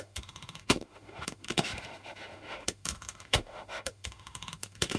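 Fingerboard ridden by hand over a custom fingerboard ramp: its small wheels rolling and the board clacking on the ramp and the desk mat, a run of light clicks with a few sharp clacks.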